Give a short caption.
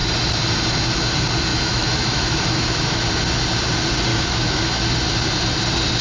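JR Freight EF210 electric locomotive moving slowly past at close range, with a steady low hum.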